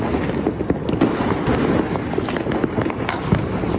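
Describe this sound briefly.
Firecrackers going off.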